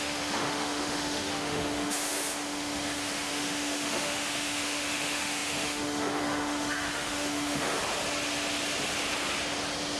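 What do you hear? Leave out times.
Sawmill log-processing machinery running.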